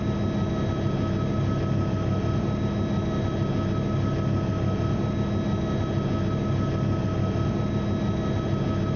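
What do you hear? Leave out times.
Cabin noise of a Eurocopter AS350 helicopter in flight: its Turbomeca Arriel turbine and rotor give a steady rush with several steady whining tones, unchanging throughout.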